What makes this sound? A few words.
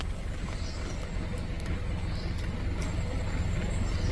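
bird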